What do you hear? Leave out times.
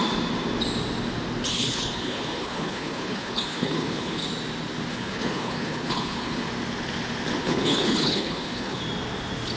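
Tennis rally on an indoor hard court: racquets striking the ball and the ball bouncing, with brief high sneaker squeaks on the court surface between shots.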